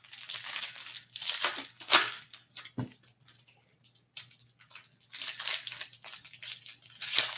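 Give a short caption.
Foil hockey card pack wrapper torn open and crinkled by hand, in three stretches of tearing and rustling.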